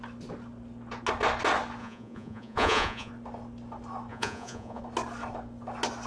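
Metal mixing bowl knocking and clanking against a pot on a gas stove as it is set down, the loudest clank about two and a half seconds in, followed by a few lighter clinks as it is handled.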